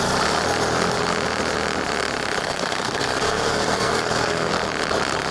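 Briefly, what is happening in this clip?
WSK 125 Lelek's single-cylinder two-stroke engine running while the motorcycle is ridden.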